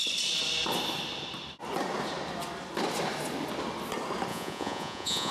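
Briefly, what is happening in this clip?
Tennis rally on an indoor hard court.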